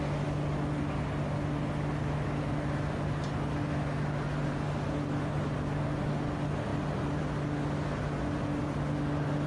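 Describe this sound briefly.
Steady, loud industrial hum of steel-mill machinery beside a molten-steel ladle: a low drone under a wide hiss, with a higher tone that keeps cutting in and out.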